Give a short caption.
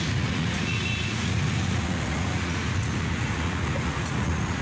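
Steady rumble and hiss of motor traffic, with no distinct knocks or strikes.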